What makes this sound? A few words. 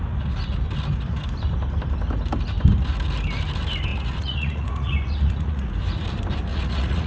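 ambience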